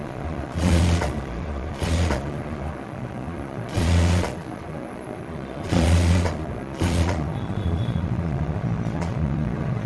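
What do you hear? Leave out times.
Electric sewing machine stitching in short runs.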